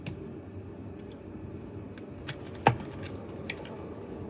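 Scattered light clicks and taps of hands and small tools working on a DJI Mini 4 Pro drone while its rubber gimbal dampers are pulled into place, with one sharper knock just under three seconds in, over a low steady background hum.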